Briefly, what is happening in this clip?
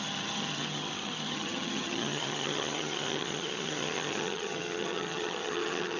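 Super modified two-wheel-drive pulling truck engines running loud.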